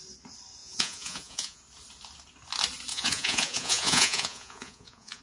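Plastic wrapper of a Kit Kat block crinkling as it is handled, in a short stretch about half a second in and a longer, louder one from about two and a half seconds in.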